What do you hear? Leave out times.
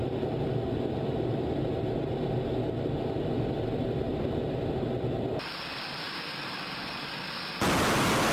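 Jet engine noise on an aircraft carrier flight deck: a steady engine hum and whine with held tones, changing abruptly between shots.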